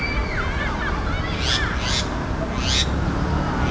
Kaohsiung Municipal Fuh-Hsing Primary School - Standing under a big tree
Standing next to Primary school, Students are playing games, Standing under a big tree.Sony PCM D50
高雄市 (Kaohsiung City), 中華民國, 5 April, 15:12